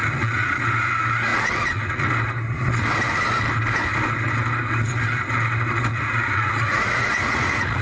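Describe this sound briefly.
Monster truck engine running hard and steady, heard from inside the cab while the truck drives, with a low drone and a high whine that wavers in pitch above it.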